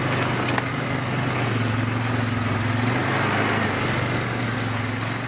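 ATV (four-wheeler) engine running at a steady speed while being ridden, a low steady drone with a rushing noise over it.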